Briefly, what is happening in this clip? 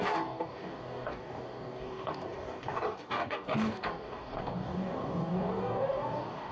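Log loader grapple setting a log onto a stacked pile.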